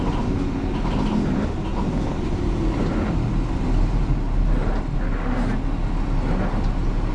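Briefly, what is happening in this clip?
Fiat 418 AC bus's diesel engine and manual gearbox heard from inside the cabin under way, the engine note rising and falling as it pulls through the gears.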